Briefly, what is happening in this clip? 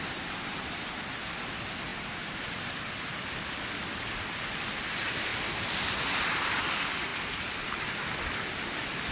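Surf washing over a shallow rocky reef flat.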